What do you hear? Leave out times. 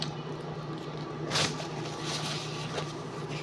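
A person eating flatbread and chicken close to the microphone.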